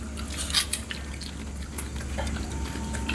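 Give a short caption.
Chewing and biting on spicy chicken feet, with irregular clicks from the mouth and bones.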